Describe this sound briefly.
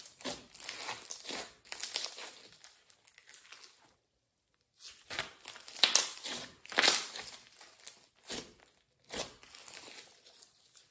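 Thick glossy clay slime being squeezed, stretched and folded by hand: irregular sticky clicking and crackling, broken by three short pauses.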